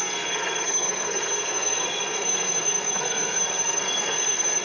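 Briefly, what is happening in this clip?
Light turbine helicopter flying low overhead with a sling line: a steady high-pitched turbine whine over a constant rush of engine and rotor noise.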